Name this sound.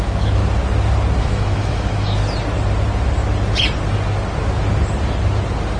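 bird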